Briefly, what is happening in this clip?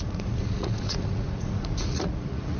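Wax crayon scratching on coloring-book paper.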